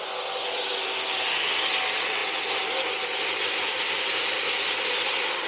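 Abrasive cut-off (chop) saw grinding through an iron bar: a harsh, steady grinding hiss with a thin high whine from the spinning disc. Near the end the whine starts to drop in pitch as the saw runs down.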